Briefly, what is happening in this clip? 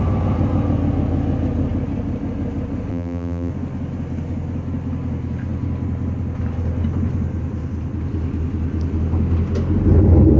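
Chevrolet dually pickup's engine running as the truck manoeuvres at low speed, its pitch rising and falling with the throttle.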